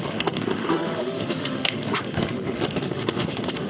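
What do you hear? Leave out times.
Mountain bike rolling fast downhill on a dirt and gravel forest track: a steady rumble of tyres on the ground, broken by frequent sharp clicks and knocks as the bike rattles over bumps and stones.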